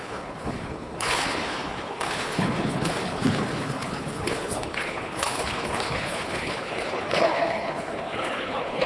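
Badminton doubles rally: rackets hitting the shuttlecock in sharp cracks several times, with footfalls thumping on the court and voices in the hall.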